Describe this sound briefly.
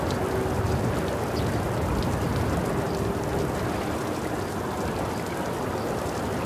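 A steady, even rain-like hiss with faint scattered ticks.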